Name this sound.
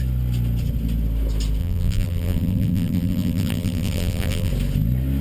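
car engine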